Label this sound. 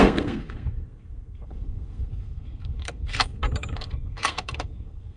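rifle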